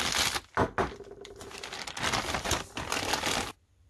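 Plastic courier mailer bag being slit with a small blade and crinkling as it is torn open and handled, with two sharp snaps a little under a second in. The crinkling stops abruptly shortly before the end.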